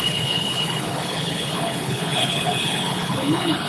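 Street traffic noise: city buses running past on the road, with indistinct voices of people in the street.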